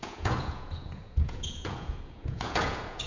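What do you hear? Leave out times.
A squash rally: the ball cracking off the racket strings and smacking the front wall and glass walls in a rapid, irregular exchange of hits, with short squeaks of court shoes on the floor between shots.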